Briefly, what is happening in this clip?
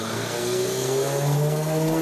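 Mitsubishi Lancer Evolution X's turbocharged 2.0-litre four-cylinder revving on an all-wheel-drive chassis dyno for a tuning pull.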